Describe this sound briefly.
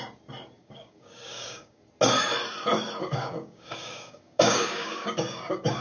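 A person with a lingering spring cold coughing in repeated fits. There are about seven bouts, each starting loud and breaking into a run of shorter, weaker coughs, with brief quiet gaps between.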